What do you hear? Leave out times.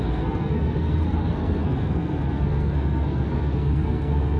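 Steady road and engine noise heard inside a moving car's cabin: a low rumble with tyre hiss, at a constant speed with no changes, and a faint steady whine over it.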